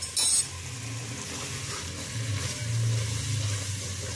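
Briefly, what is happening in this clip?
Onion, ginger-garlic paste and ground spices sizzling as they fry in oil in a metal pot while being stirred.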